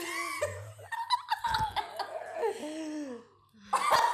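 Several people laughing loudly.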